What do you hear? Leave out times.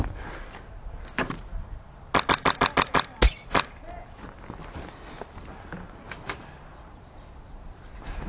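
Airsoft guns firing in rapid bursts.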